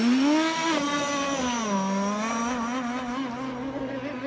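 Radio-controlled speedboat's motor running at speed across the water, a loud whine whose pitch rises, dips and climbs again as the boat changes throttle and passes.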